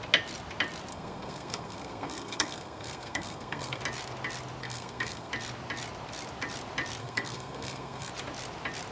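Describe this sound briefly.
Hand socket ratchet clicking in runs of quick ticks as a 13 mm bolt on the front wheel hub assembly is turned out.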